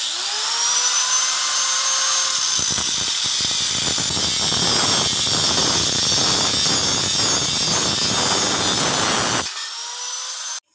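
Electric angle grinder with a cut-off disc spinning up with a rising whine, then biting into square steel tubing about two and a half seconds in and cutting through it with a harsh grinding. Near the end the disc runs free for a moment before the grinder is switched off.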